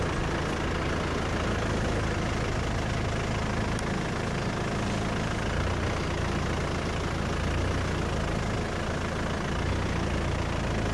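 Vehicle engine running steadily with a deep low rumble as the game-drive vehicle moves off along the track.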